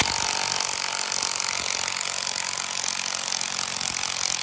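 Bauer 20V cordless impact wrench hammering steadily on a strut's top nut, spinning it off to take the strut apart. It starts about a fifth of a second in.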